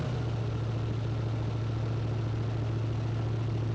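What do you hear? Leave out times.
Engine of a vehicle driving along, running steadily.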